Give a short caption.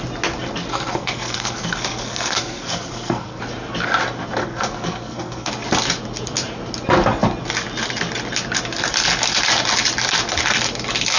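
Gloved hands handling a trading-card box and its cards.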